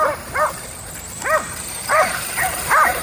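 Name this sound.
dog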